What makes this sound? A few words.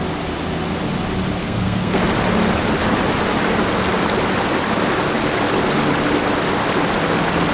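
stream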